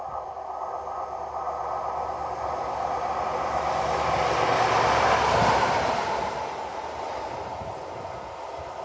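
Class 43 HST diesel power car passing through at speed. The engine and the wheels on the rails grow steadily louder, peak about five and a half seconds in as it goes by, then fade as it draws away.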